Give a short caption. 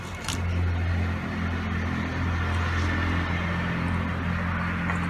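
A steady low engine hum.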